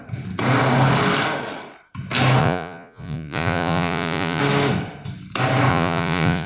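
Hand-held immersion blender whirring through thick eggplant paste, blending in olive oil to emulsify it. It is switched on and off in short runs of one to two seconds with brief pauses between.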